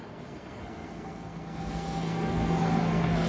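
A steady low mechanical hum with a faint higher tone over it and a rising background hiss, the room noise of a gym.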